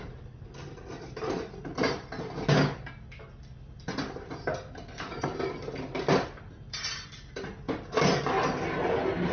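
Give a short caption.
Kitchen clatter: dishes and utensils being handled and set down, with rummaging and several sharp knocks.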